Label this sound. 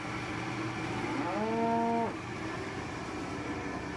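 cattle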